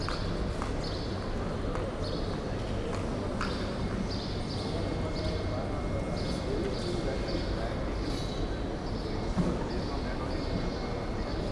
bangalor, karnataka, airport, custom hall
behind the passport
control - a second recording of the same sitation - from a different angle
inernational soundscapes - social ambiences and topopgraphic field recordings